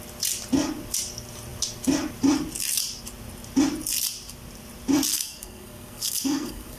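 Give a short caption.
Kitchen scissors snipping spring onion stalks into small pieces.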